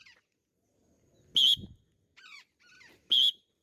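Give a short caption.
Patagonian conures calling in flight.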